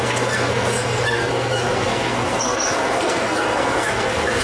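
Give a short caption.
Amtrak passenger train running, heard from inside the cars: a steady rumble of wheels on rail.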